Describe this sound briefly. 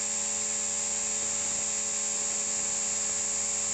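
Electric RC helicopter (Align T-Rex 500) spooling up: a few clicks.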